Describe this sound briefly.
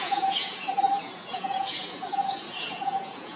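Birds calling.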